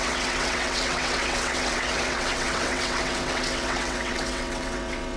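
Audience applauding, a faint, even clapping that slowly dies away toward the end, over a steady electrical hum.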